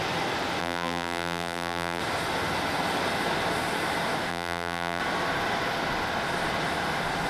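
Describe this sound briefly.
An Airbus H135 P3 helicopter's twin Pratt & Whitney PW206B3 turboshaft engines running, with its main rotor turning on the ground: a loud, steady turbine whine and rotor noise.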